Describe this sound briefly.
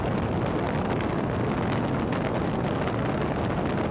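Harley-Davidson motorcycle running steadily at road speed, with wind rushing over the microphone.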